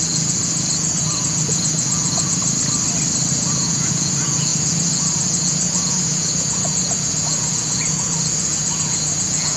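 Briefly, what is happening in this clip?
Steady high-pitched chorus of insects, finely pulsing.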